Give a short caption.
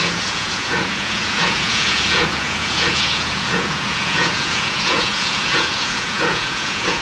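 Baldwin 2-6-2 steam locomotive No. 12 working a train, its exhaust coming as a series of chuffs over a steady hiss of steam.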